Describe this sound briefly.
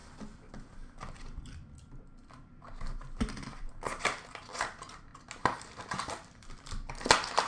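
Trading card pack wrappers being torn open and crinkled by hand, in irregular crackly bursts.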